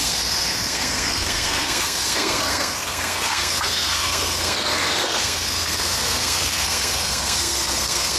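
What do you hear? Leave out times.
Garden hose spray nozzle hissing steadily as water jets onto a motorcycle's bodywork.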